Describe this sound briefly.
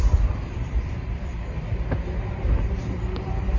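Low, steady background rumble of a large indoor hall, with a faint hum and a few light clicks and knocks.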